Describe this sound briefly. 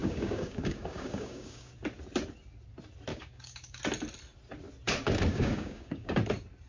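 Aerosol can of Rust-Oleum clear top coat in use, applied to seal a dyed surface before epoxy. Handling knocks first.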